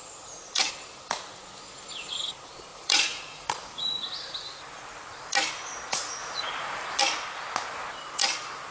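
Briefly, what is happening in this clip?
Archery with a wooden longbow at a straw target.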